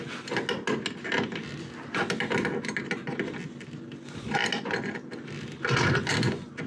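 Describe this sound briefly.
Irregular metallic clicks and scrapes as the nut of a braided stainless steel water supply line is threaded onto a brass dishwasher inlet elbow and tightened with channel-lock pliers, over a steady low hum.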